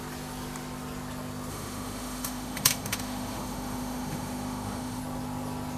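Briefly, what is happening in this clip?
Steady motor hum of aquarium equipment.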